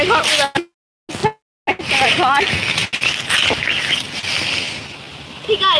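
Children's voices talking and calling out, with indistinct words. Near the start the sound drops out twice into dead silence at edit cuts.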